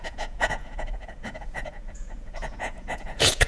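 A dog panting in quick, short breaths, with a louder breath near the end.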